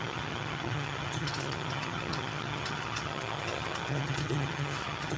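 Typing on a computer keyboard: quick keystrokes in two short runs, one about a second in and another near the end, over a steady background hiss.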